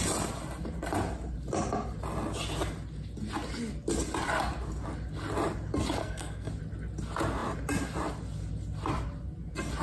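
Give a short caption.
Red silicone spatula stirring a chopped rhubarb, sugar and flour mixture in a stainless steel bowl.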